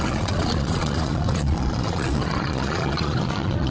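A small motorbike engine running steadily, a low even hum.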